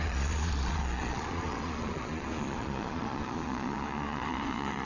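Street traffic: a low engine rumble for about the first second, then a steady wash of passing cars.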